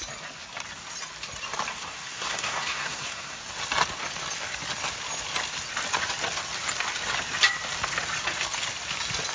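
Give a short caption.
Horse-drawn riding plow cutting through grass sod: a steady crackling rush of soil turning over the moldboard, with frequent clicks and rattles from the plow's metal frame and wheels.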